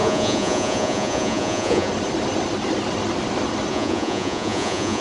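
Steady rushing noise inside a Skylink automated people-mover car standing at a station, with one faint knock about one and a half seconds in.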